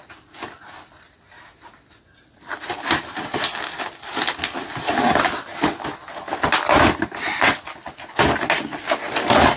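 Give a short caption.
Cardboard toy box being ripped open and handled.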